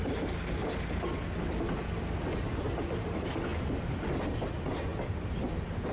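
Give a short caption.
Passenger coaches rolling past close by: steady wheel-on-rail noise with repeated clicks of the wheels over rail joints and a few short high wheel squeals.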